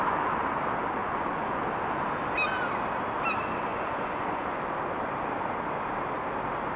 The gigantic cathedral with the park across the street is silenced. No one in sight, only the wind and birds passing by.
Northern Ireland, United Kingdom